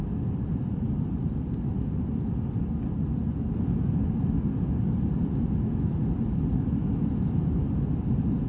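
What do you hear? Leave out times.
Cabin noise inside an Airbus A319 at lift-off and in the first climb: a steady low rumble from the engines at takeoff thrust and the airflow.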